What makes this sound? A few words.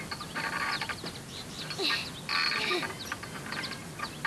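bird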